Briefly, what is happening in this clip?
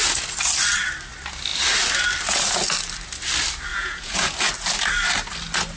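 Thin plastic bottle crinkling and crackling as a hand presses potting soil and onion bulbs down inside it, with the soil rustling.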